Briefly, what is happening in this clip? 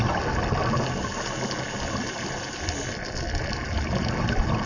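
Scuba regulator breathing underwater.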